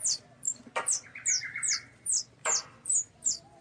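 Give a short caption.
Tree squirrels in heat giving a long run of sharp repeated chattering calls, each with a high falling squeak.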